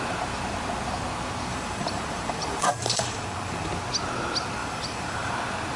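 Weihrauch HW100 pre-charged pneumatic air rifle firing a single shot about two and a half seconds in, a sharp crack, followed about a third of a second later by a quieter crack as the pellet strikes the rabbit.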